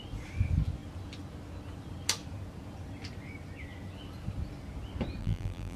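A few sharp clicks and low knocks from a tripod being extended and handled, the loudest click about two seconds in. Small birds chirp now and then.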